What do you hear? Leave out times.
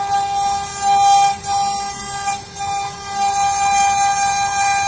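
CNC wood router spindle running with a steady high-pitched whine while the bit carves a relief panel in wood, with a hiss of cutting over it.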